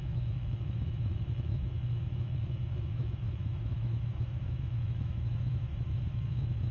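Steady low rumble that does not change, the constant noise picked up by an outdoor wildlife webcam's microphone.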